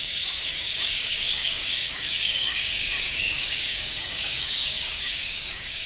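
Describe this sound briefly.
A steady high hiss of outdoor evening ambience, with faint scattered ticks and chirps underneath.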